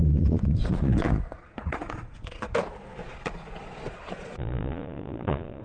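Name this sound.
skateboard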